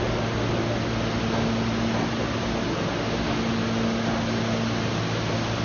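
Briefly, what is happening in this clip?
Steady mechanical hum and rush of a stainless-steel subway train standing at the platform, its air-conditioning units running, with a low drone that holds level throughout.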